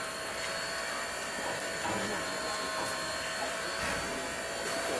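Class 03 express steam locomotive 03 1010 standing in steam, giving a steady hiss with a thin high whine running through it.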